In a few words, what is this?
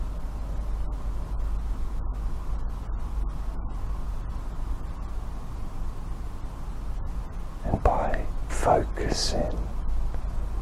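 whisper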